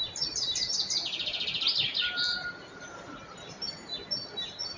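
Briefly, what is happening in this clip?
Songbirds singing in a dawn chorus: series of short high chirps.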